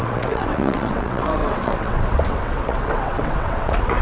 Poznan, Piatkowo district, ul. Mateckiego, balcony north end - new year's eve midway
quiet streets, no traffic, everybody inside, subtle wind, particles at rest. pure, distant fireworks blasts echoing in the freezing air.
Poznan, Poland, 31 December, 21:31